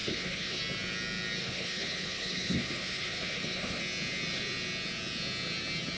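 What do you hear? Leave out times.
Electric hair clippers buzzing steadily.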